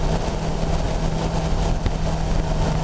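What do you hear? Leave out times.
Kawasaki inline-four motorcycle engine running at steady revs under way, heard from on board over heavy wind rush.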